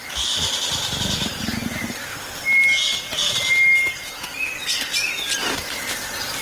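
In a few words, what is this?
leopard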